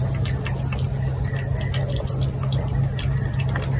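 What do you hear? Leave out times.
Gray tabby cat eating wet food from a plate: faint, irregular chewing and lapping clicks over a steady low hum.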